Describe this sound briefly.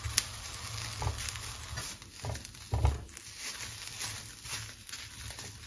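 Green peppers sizzling in a nearly dry pan as the last of their cooking water boils off, stirred with a silicone spatula that taps and scrapes against the pan now and then.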